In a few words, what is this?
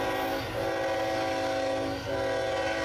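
train horn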